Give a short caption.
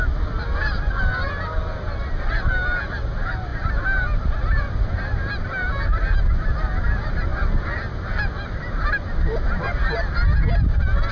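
Many geese honking continuously as a flock approaches, the calls overlapping and coming from a distance. Gusts of low rumble come and go underneath.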